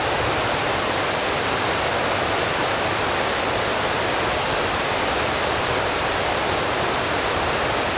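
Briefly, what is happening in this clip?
A steady rushing hiss, even and unchanging in level, with no tones, clicks or beats in it.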